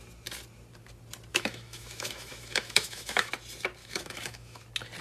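Soft crinkling and rustling of clear plastic cash envelopes and polymer banknotes in a ring binder as they are handled and a page is turned, with scattered light clicks.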